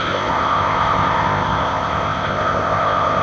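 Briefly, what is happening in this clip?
Kawasaki Ninja 400's parallel-twin engine running at speed on track, heard from on board over wind noise.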